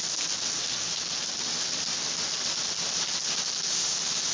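Heavy rain falling steadily, a dense hiss with scattered close drops ticking on a nearby surface.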